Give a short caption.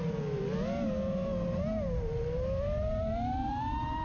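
FPV quadcopter's motors and propellers whining as heard from the onboard camera, the pitch sweeping up and down with the throttle over a rush of wind.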